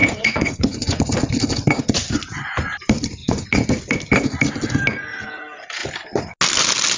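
Stone pestle grinding and knocking in a stone mortar (cobek), crushing chilies, shallots and garlic into a paste, with rapid irregular knocks and scrapes that thin out about five seconds in. A short burst of noise follows, and the sound cuts off near the end.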